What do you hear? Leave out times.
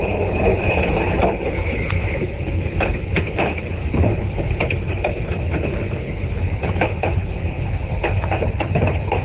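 Steady loud machinery drone with a high whine in an aircraft cargo hold.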